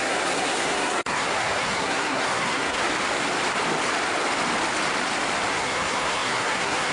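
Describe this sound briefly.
River water flowing steadily past the bank.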